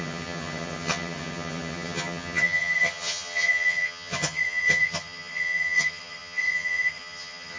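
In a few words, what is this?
microwave oven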